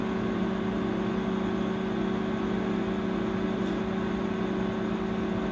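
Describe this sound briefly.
A steady, unchanging electrical hum.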